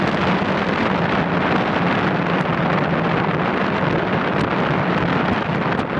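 Wind rushing over the microphone at speed, over a steady rumble of longboard wheels rolling fast on asphalt.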